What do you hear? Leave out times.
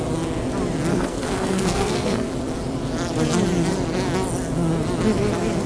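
Honeybees buzzing around their wooden hives: a continuous, steady hum from the swarm, with single bees rising and falling in pitch as they fly close past.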